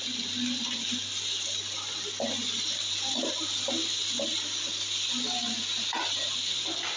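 Shredded cabbage, scrambled egg, green chilli and tomato sizzling in hot oil in a wok while a wooden spatula stirs and scrapes them. There is a run of quick scrapes in the middle, and there are sharp knocks at the start and about five and a half seconds in.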